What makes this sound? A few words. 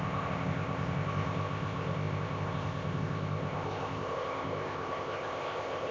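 motorboat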